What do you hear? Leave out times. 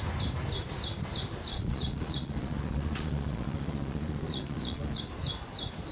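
Ashy prinia singing.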